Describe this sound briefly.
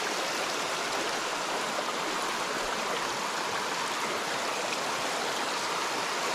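Shallow mountain creek running over rocks: a steady, even rush of riffling water.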